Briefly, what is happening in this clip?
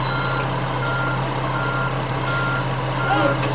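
Aerial ladder fire truck backing up.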